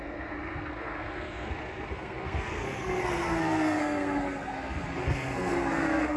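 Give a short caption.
Porsche Carrera Cup race cars' flat-six engines at racing speed, a pack of several cars whose note drifts and fades as they pull away.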